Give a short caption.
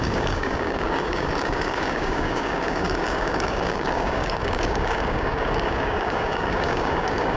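Steady rush of wind over a helmet-mounted camera mixed with the continuous noise of a drift trike's wheels rolling fast on asphalt downhill.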